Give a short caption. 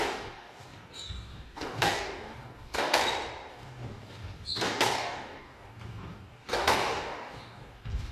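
Squash rally.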